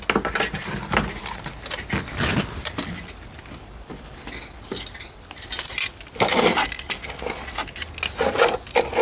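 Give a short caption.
Metal cooking utensils clinking and scraping at an irregular pace: tongs and a slotted spoon knocking against a kadai and around a wood-fired chulha.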